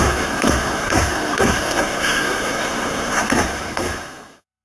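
Wooden mallet striking a chisel as it chops a through-mortise in a timber beam: four sharp knocks about two a second, a pause, then two more. The sound cuts off suddenly after the last strikes.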